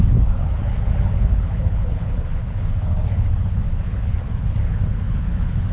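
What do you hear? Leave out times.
Steady low rumble of an enclosed multi-storey car park, heard through a camera carried on foot.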